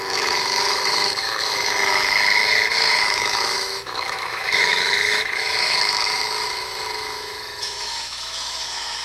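Rough-out gouge cutting a spinning wood spindle blank on a mini lathe: a steady rasping cut as the blank is roughed from square toward round. The cut breaks off briefly twice around the middle and is lighter near the end.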